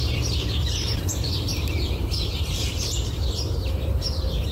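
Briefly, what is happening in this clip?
Small birds chirping and twittering continuously in a dense chorus.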